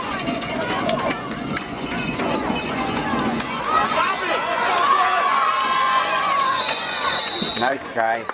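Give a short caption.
Several people shouting and talking over one another: football players on the sideline and spectators.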